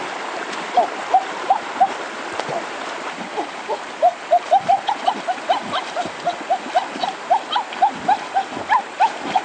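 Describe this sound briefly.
Shallow stream water running over stones.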